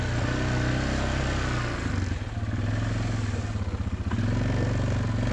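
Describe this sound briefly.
Off-road vehicle's engine running and revving up and down as it drives the trail.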